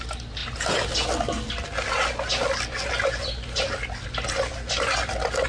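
Thick chilli seasoning paste sliding and dripping out of a plastic food-processor bowl as it is scraped out with a stick: faint, irregular wet plops, scrapes and light plastic taps.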